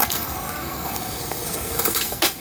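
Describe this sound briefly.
Skateboard wheels rolling on concrete, with several sharp clacks of the board and trucks striking coping and ledge.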